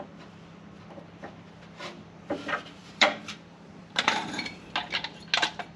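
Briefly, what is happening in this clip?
Hand socket ratchet clicking in quick runs with pauses as a bolt on the differential is worked.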